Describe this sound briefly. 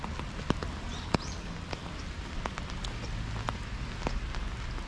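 Steady rain falling on wet stone paving, with many scattered, irregular sharp raindrop taps.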